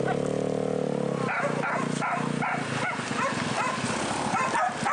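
A pack of hunting dogs barking and yelping together, many voices overlapping, with one longer drawn-out call near the start. The pack is giving tongue while chasing game on a hunt.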